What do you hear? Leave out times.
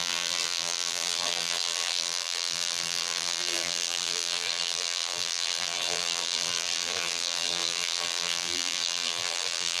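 Pieces of fish frying in hot oil in a pan: a steady sizzle with constant small crackles and pops.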